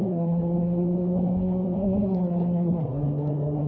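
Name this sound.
car engine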